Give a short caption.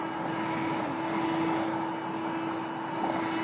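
Pink toy vacuum cleaner running with a steady whir and hiss.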